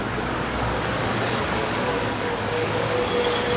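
Steady low background rumble, like distant traffic, with a faint held tone coming in over the second half.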